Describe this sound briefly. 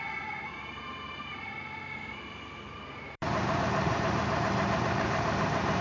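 Two-tone siren of an emergency doctor's car on an emergency run, switching back and forth between two pitches.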